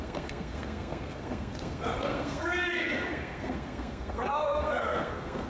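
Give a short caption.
Voices calling out across a gymnasium, with soft thuds of soccer balls being dribbled and feet on the hardwood floor underneath.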